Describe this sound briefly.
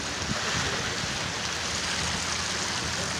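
Shallow creek water running over a gravel and rock bed: a steady, even rush of water.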